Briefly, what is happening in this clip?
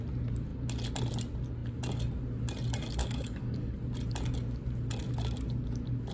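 Guinea pig drinking from a cage water bottle's stainless steel sipper tube: irregular clusters of quick metallic clicks and taps as it licks and nibbles the spout, over a steady low hum.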